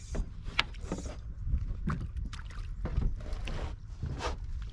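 Irregular knocks and clatter of handling gear aboard a small fishing boat, over a steady low rumble.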